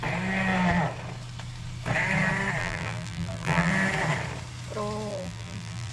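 Handheld immersion blender pulsed in a pot of soup: its motor whines in three short bursts, the pitch wavering as it churns, then a shorter, lower burst about five seconds in.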